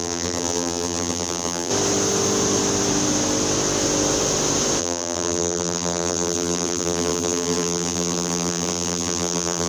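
Grain-mill machinery running: a steady mechanical din made of several constant hums with a high, even hiss over it.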